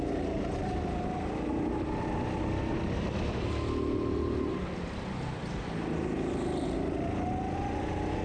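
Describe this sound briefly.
Go-kart engine heard from on board, revving up along each straight and dropping off into the corners, again and again in a steady rhythm of laps.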